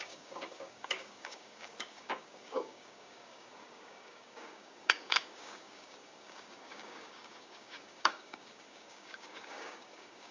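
Small metal clicks and clinks as a steel MT3 arbor is handled and its freshly cut thread is screwed into a threaded Röhm drill chuck, with a few sharper clinks about five and eight seconds in.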